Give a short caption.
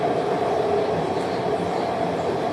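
Metro train running through a tunnel, heard from inside the carriage: a steady rumble of wheels and motors that grows gradually quieter as the train slows toward a station.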